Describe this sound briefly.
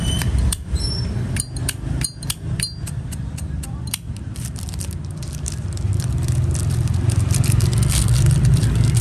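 A Zippo lighter being handled.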